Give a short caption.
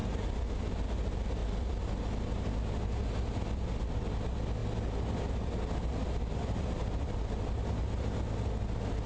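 Steady drone of a small single-engine propeller airplane's piston engine and propeller in flight, heard from inside the cabin.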